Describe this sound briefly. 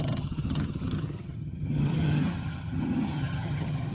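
Yamaha Raptor 700 quad's single-cylinder four-stroke engine pulling long wheelies.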